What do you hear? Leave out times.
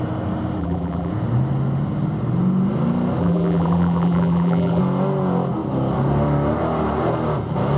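Engine of a 1980s Ford F-series 4x4 pickup revving hard under load as it pulls a weight sled.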